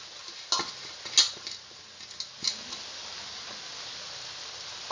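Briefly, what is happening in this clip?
Metal cooking utensils clinking and knocking against a kadhai a handful of times.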